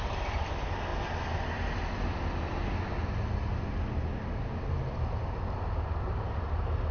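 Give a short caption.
Diesel freight locomotives running with a steady low rumble as the train moves off.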